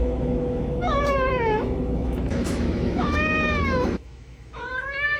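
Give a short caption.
House cat meowing.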